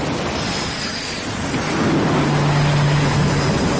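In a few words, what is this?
helicopter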